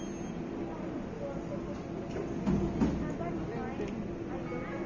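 Airport check-in hall ambience: a steady machinery hum under murmuring background voices, with a couple of sharp knocks about two and a half seconds in.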